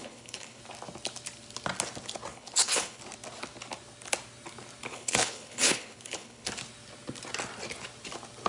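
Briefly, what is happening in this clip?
A cardboard shipping box being handled and opened by hand.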